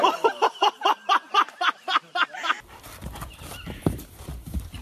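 A person laughing hard in quick, even bursts, about five a second, for nearly three seconds. It cuts to wind rumbling on the microphone and dull hoof thuds of a horse bucking on a dirt arena, the loudest thud about four seconds in.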